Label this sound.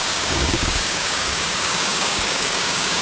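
waterfall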